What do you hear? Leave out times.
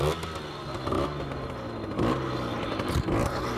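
Tuned Derbi Senda 50cc two-stroke moped engine (19 mm carburettor, aftermarket exhaust, lightly ported) running.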